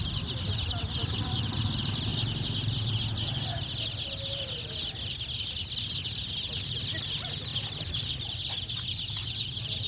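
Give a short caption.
A large crowd of day-old domestic chicks peeping nonstop, with many overlapping short, high, falling cheeps.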